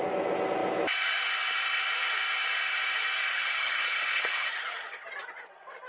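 Boring-machine spindle cutting into a welded aluminium cylinder-head support. A lower rumble gives way about half a second in to a steady whine with several tones, which winds down about four and a half seconds in. Light metallic clicks of aluminium chips follow.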